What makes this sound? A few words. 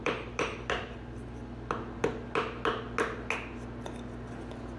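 hammer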